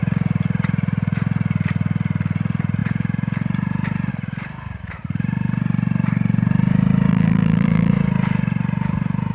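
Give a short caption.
Motorcycle engine running under load as the bike drags a wooden-frame weeder through the soil between cotton rows.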